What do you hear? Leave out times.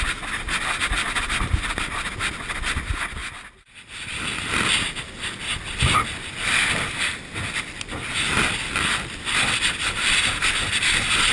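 Rubbing and scraping noise from a GoPro mounted on a German shepherd as the dog moves through long grass.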